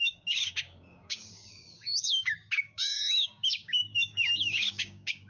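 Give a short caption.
Oriental magpie-robin (kacer) singing: rapid, loud phrases of varied high whistles and chattering notes, delivered in quick succession with a few short pauses.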